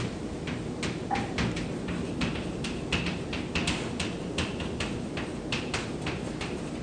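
Chalk writing on a blackboard: a faint, irregular run of quick taps and scratches, several a second.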